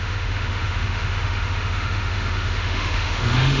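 A GMC pickup's Duramax diesel engine idling steadily with a low, even hum, running as the booster vehicle while jumper cables charge a truck's dead battery.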